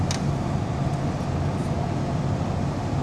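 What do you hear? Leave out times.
Emerson Quiet Kool 19,000 BTU window air conditioner running on fan only with the compressor off: a steady hum of the fan motor and blowing air.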